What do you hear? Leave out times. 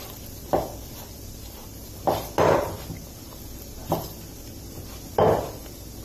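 A glass mixing bowl knocking and clinking as stiff dough is kneaded in it by hand.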